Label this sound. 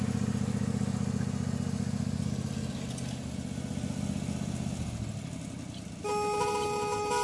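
miniature train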